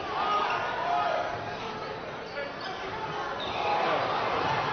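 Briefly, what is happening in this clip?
Live basketball game sound in an arena: a ball being dribbled on the hardwood court over the steady noise of the crowd.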